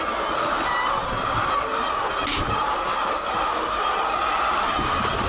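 A flock of white laying hens clucking and calling steadily in a crowded shed, with one sharp knock about halfway through.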